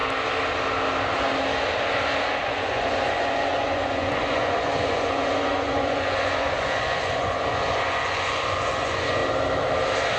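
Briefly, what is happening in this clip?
Antonov AN-124's four turbofan engines at high power on the takeoff roll: a steady whine of several held tones over a jet rush.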